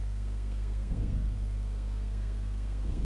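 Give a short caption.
Steady low electrical hum.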